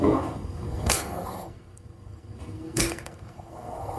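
Plier-style dog nail clippers cutting a Yorkie's toenails: two sharp clips about two seconds apart.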